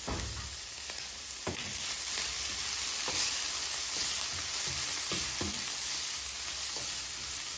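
Diced bacon sizzling in a non-stick frying pan, a steady hiss. A silicone spatula stirs it, with scattered short scrapes and taps against the pan.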